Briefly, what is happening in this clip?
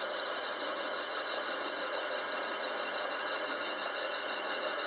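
Metal lathe running while a heavy-duty boring bar cuts inside the bore of a small moped cylinder, a steady, even machining sound, mostly high-pitched.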